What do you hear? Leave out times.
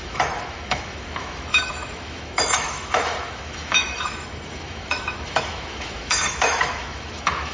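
Steel tools clinking and tapping on metal as a truck's clutch fan is worked off its water pump shaft after its nut was hammered loose.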